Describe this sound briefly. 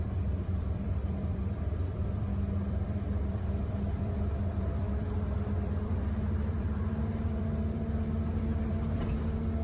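Bus engine and drivetrain running under way, heard from inside the passenger saloon: a steady low drone with a whine that climbs slowly in pitch as the bus picks up speed.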